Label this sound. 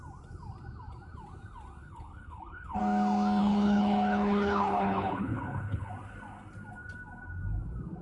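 fire truck siren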